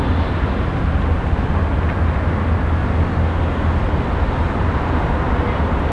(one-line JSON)
{"title": "ITÜ Architechture bldg survey, Roof Terrace", "date": "2010-03-06 23:49:00", "description": "sonic survey of 18 spaces in the Istanbul Technical University Architecture Faculty", "latitude": "41.04", "longitude": "28.99", "altitude": "62", "timezone": "Europe/Tallinn"}